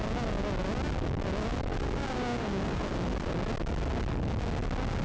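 AstroX 210 racing quadcopter's four 2204 2300KV brushless motors whining, the pitch rising and falling continuously with throttle, over wind noise.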